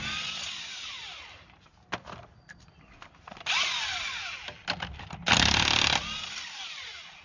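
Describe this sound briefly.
Cordless impact wrench spinning in about six short bursts, loosening and running off a car wheel's lug nuts.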